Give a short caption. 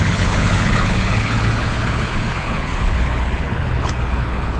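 Road traffic on a street.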